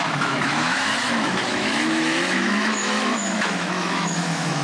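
Off-road buggy engine revving up and down, the pitch rising and falling repeatedly as the buggy drives across a muddy course.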